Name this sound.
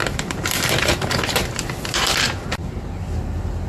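plastic bag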